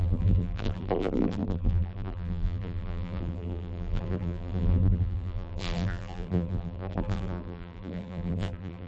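Wind buffeting the microphone aboard a small boat at sea, with water sloshing. A cluster of sharp clicks and knocks comes about a second in, and a few more follow later.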